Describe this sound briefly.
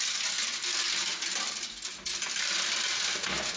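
Coarse soil sample of gravel and sand being poured from a tray into a stack of steel test sieves: a dense, continuous rattle and hiss of grains hitting the wire mesh and metal rims.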